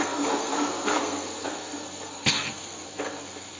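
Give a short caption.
Steel ladle stirring and knocking against a nonstick frying pan of sizzling prawn masala gravy.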